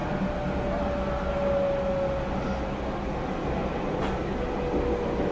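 Cabin running sound of a JR Central 311 series electric train: a steady low rumble from the running gear, with a motor whine slowly falling in pitch as the train slows, and air-conditioning noise mixed in. One light click about three and a half seconds in.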